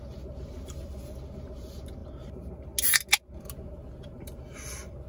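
A can of Diet Pepsi cracked open: a short, sharp hiss with a click about two and a half seconds in, and a fainter hiss near the end. A steady low rumble of a car interior runs underneath.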